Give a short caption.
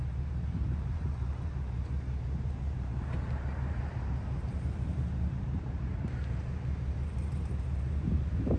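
GMC Yukon Denali's V8 engine running with a steady low rumble as the SUV eases off the landscaping rock it was stuck on.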